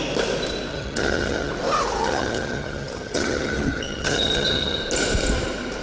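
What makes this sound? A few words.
pickleball paddle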